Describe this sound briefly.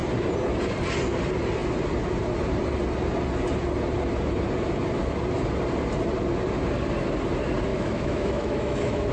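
Inside a suburban electric train carriage: steady rumble with a faint whine from the motors.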